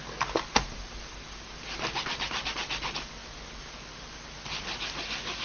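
Craft supplies being handled on a desk: a few light clicks near the start, then two spells of quick, rhythmic faint scratching or rubbing, each lasting about a second.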